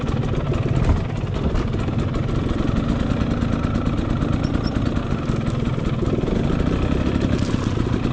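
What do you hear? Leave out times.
Husqvarna TE250i fuel-injected two-stroke dirt bike engine running under way, its pitch rising and falling with the throttle, over the clatter of the bike on rough ground.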